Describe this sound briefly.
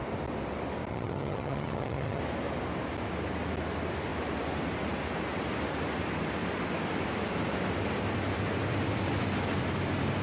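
A train's snow plough ploughing through deep snow: a steady rushing noise of snow thrown aside, slowly growing louder as it approaches.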